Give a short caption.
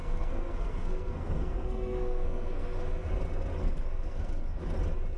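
Kubota SVL75-2 compact track loader's diesel engine running hard under load, driving a hydraulic Bobcat Brush Cat rotary cutter through dry grass, heard from inside the cab. A loud, steady drone with a constant hum.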